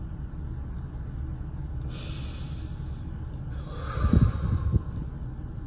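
A man crying: a sharp sniff about two seconds in, then a louder, ragged breath out in a few pushes that blows on the microphone, over the steady low rumble of a car's cabin.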